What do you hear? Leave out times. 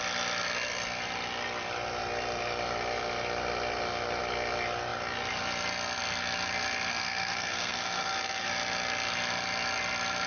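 HVAC vacuum pump running steadily, pulling a vacuum on an air conditioner's refrigerant system.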